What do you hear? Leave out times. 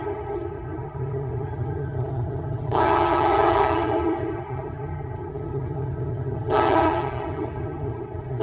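Freight locomotive's multi-chime air horn sounding the long, long, short, long grade-crossing signal as an RJ Corman coal train approaches, over a steady low rumble.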